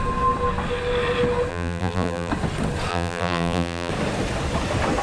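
Train running on a heritage steam railway: a constant low rumble with a few sharp knocks from the track. A steady tone sounds over it and stops less than two seconds in.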